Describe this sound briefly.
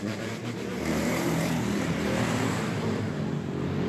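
Dirt bike engines revving hard and passing close, their pitch repeatedly rising and falling as the riders open and close the throttle for wheelies.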